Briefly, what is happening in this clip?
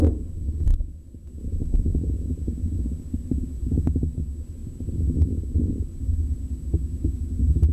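Low, uneven rumble of canal water flowing past an underwater camera, heard through its housing, with faint scattered ticks and a thin steady high whine.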